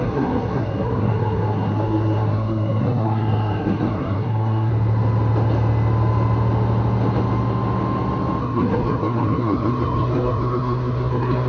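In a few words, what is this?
diesel railcar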